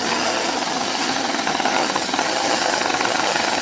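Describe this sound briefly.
HP VT21 four-stroke glow model-aircraft engine, with a rotary valve in the head instead of poppet valves, running steadily on the ground just after starting, its propeller turning.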